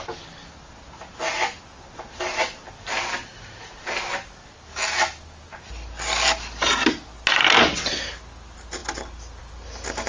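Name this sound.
jigsaw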